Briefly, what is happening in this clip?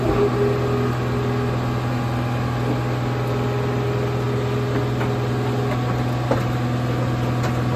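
A car crusher's hydraulic press runs with a steady drone and a whine that comes and goes as its top platen slowly presses down on stacked cars.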